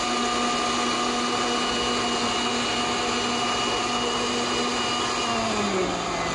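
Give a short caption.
Osterizer blender running, its motor humming steadily as it blends a watery mix of chopped vegetables.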